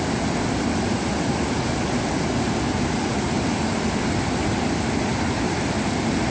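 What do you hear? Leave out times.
A waterfall in monsoon flood: a muddy, swollen river pouring over rock ledges in a steady, loud rush of water.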